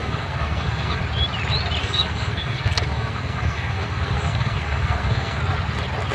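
Outdoor ambience: a steady low rumble, with a few faint bird chirps about one to two seconds in.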